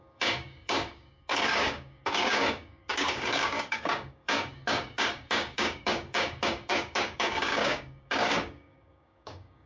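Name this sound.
welder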